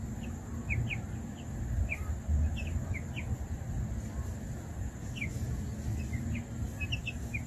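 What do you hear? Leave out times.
Three-week-old chicks peeping softly: short, high, falling peeps, often in twos and threes, scattered throughout.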